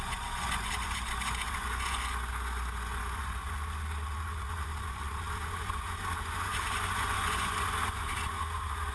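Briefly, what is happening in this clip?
Racing go-kart engine running hard through a lap, its note rising and easing as the kart speeds up on the straights and slows for corners, over a heavy low rumble of wind on the onboard microphone.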